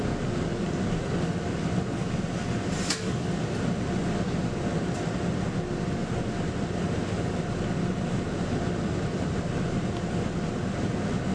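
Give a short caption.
Scania K280UB bus under way, heard from on board: its 9.3-litre five-cylinder Scania diesel runs steadily, with a faint steady whine on top.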